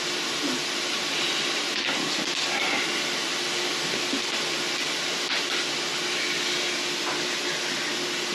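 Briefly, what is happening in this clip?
Small clinks, taps and clatters of measuring spoons, bottles and containers being handled on a kitchen counter, scattered over a steady hiss with a faint hum.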